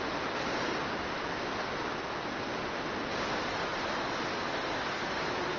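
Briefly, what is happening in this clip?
Electric motor and propeller of a small FPV flying wing, heard from its onboard camera: a steady whine over heavy wind rush.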